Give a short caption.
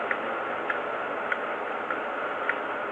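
DCC sound decoder in a Hornby HST model power car playing a recorded Paxman VP185 diesel engine idling, heard through the model's small upgraded speaker.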